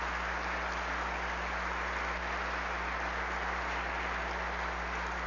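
Large seated audience applauding, a steady even clapping that holds at the same level throughout.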